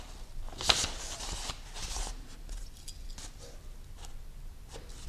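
Pages of a paperback book being leafed through by hand: a run of soft paper rustles and flicks, the sharpest about half a second in.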